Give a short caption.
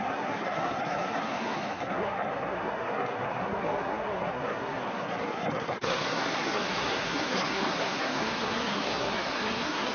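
Fast, shallow river rushing over a stony bed.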